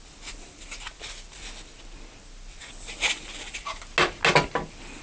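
Light handling of a hollow plastic vacuum-cleaner housing half and its foam insert, then two sharp knocks a little past three and a half seconds in as the housing half is set down on a metal worktable.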